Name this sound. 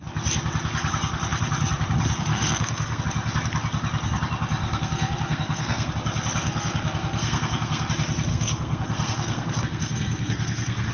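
engine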